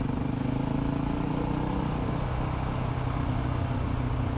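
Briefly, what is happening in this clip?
Off-road motorcycle engine running steadily while riding a dirt road.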